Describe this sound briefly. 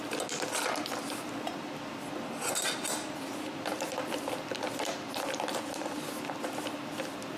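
Spatula stirring white chocolate pieces as they melt in a stainless steel bowl, with scattered light scrapes and taps of the spatula against the metal over a low steady hum.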